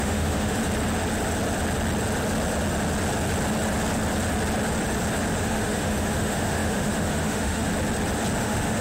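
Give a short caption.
4YZ-6 corn combine harvester running, its engine and header drives making a loud, steady mechanical drone with a constant hum and a thin high whine over it.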